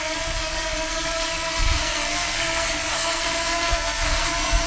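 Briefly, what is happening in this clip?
DJI Mini 2 SE quadcopter drone flying a short way off, its propellers giving a steady whine of several stacked tones. Gusts of wind rumble low on the microphone.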